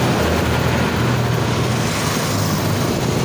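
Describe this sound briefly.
Motorcycle engine running while riding in traffic, its note shifting a little with speed, over steady tyre and wind noise and the sound of other vehicles passing.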